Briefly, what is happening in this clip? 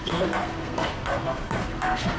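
Table tennis rally: a ping pong ball clicking off the paddles and the table again and again, with people's voices in the background.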